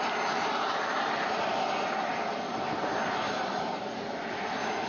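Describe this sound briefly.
Turbine engine of a radio-controlled F-16 model jet running loudly on the ground, a steady jet rush with a high whine that wavers up and down in pitch.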